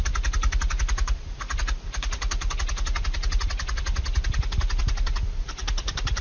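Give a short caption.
Felting needle stabbing again and again through white wool roving into a foam mat to attach it, sped up into a dense, rapid run of pokes with a few short pauses.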